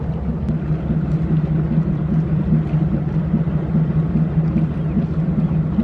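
Inland cargo ship's diesel engine running with a steady, pulsing low throb as the vessel passes.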